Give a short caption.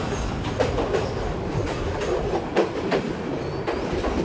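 A train running along the rails, heard from aboard: a steady rumble and rush of air.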